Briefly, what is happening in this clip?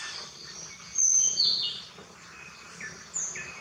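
Birds calling in the background.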